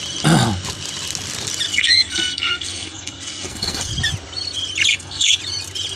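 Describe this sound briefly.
Small pet parrots chirping and giving short whistled calls in a cage with clay-pot nests, with knocks and rattles from the wire cage door.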